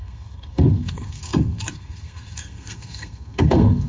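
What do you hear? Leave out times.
A heavy steel differential carrier with its bolted-on ring gear clunks and knocks against the Dana 44 axle housing as it is worked into place by hand. There are several knocks.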